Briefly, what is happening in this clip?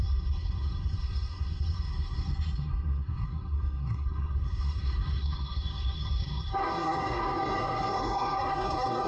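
Diesel locomotive air horn sounding as the train approaches: a long blast, a brief one, a long held blast.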